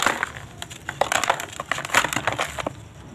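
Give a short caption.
A dry block of sand cement crumbled and crushed between bare hands over a plastic tub.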